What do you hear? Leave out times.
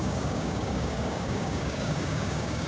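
Steady outdoor background noise, like road traffic.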